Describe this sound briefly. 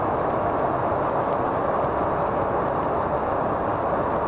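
Steady wind and road noise with a low diesel engine hum, heard inside the cab of a Volkswagen 8-150 Delivery truck cruising on the highway.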